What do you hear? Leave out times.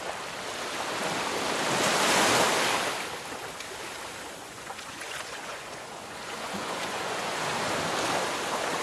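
Ocean surf: a rushing hiss of waves breaking and washing in, swelling and fading several times.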